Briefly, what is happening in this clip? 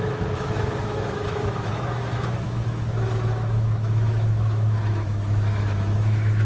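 1971 International Harvester Scout II's AMC 232 inline-six engine running steadily while the truck is driven, heard from inside the cab.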